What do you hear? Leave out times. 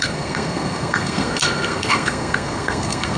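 Irregular small metallic clicks and taps of a screwdriver and small metal parts against a metal instrument housing during disassembly.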